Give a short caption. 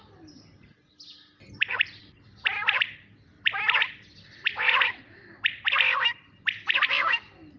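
Quail calling: short, sharp, high-pitched calls repeated in quick runs.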